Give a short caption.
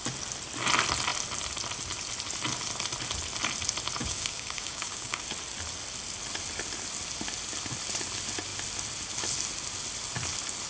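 Batter-coated bamboo shoot pieces deep-frying in a tiny pan of oil: a steady fine crackle of sizzling oil.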